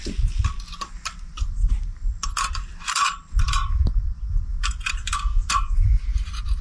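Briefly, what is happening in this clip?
Irregular clicks, knocks and crunches of objects being handled, a few sharper clinks among them, over a steady low rumble.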